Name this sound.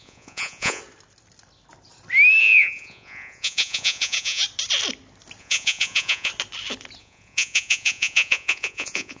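parakeet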